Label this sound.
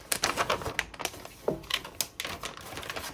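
packaging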